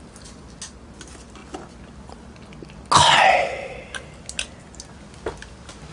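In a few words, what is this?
cough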